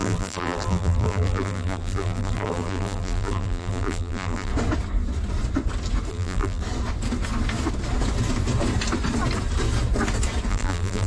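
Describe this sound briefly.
Newborn puppies nursing from their mother, with small suckling clicks and shuffling throughout and a couple of brief high squeaks.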